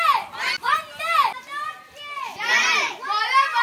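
Children's voices chanting together in short shouted phrases that rise and fall, about one a second.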